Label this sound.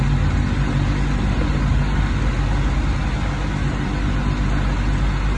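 motor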